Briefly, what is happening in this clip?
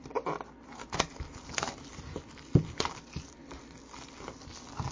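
Plastic shrink wrap being peeled and torn off a cardboard trading-card box by hand.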